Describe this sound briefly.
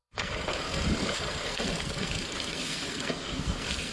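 Wind buffeting a chin-mounted action camera while a mountain bike rolls along a dirt trail, with scattered small clicks and rattles from the bike.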